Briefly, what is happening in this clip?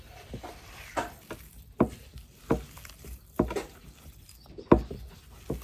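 Hands squeezing and kneading mashed sweet potato to work in sugar, in a ceramic bowl.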